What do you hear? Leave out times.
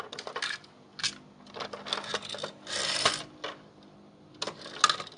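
Toy trucks of die-cast metal and plastic being handled and set down on a table: scattered sharp clicks and clacks as the container trailer is fitted and placed, with a few longer scraping rattles.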